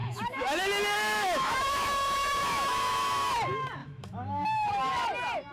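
Loud, high-pitched shouting of encouragement: one long drawn-out yell of about three seconds that overloads the recording, then a shorter shout near the end.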